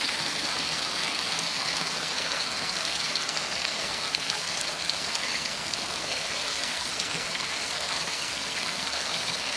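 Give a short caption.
Small forest stream running over rock slabs and between boulders: a steady rush of flowing water.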